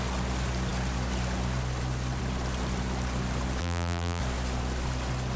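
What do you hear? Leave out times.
Bass boat's outboard motor running with a steady low hum over rushing water.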